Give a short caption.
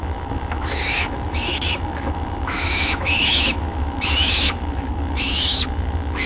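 Owlets giving begging calls.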